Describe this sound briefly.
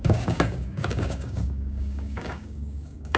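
Lidded plastic tubs being set down and shuffled into a cardboard shipping box: irregular knocks and clunks of plastic against cardboard and against each other, over a low steady hum.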